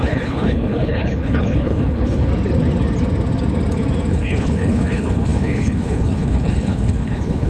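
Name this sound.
shouting voices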